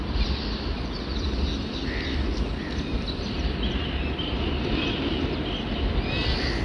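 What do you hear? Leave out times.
Outdoor ambience: birds chirping and calling now and then over a steady low rumble.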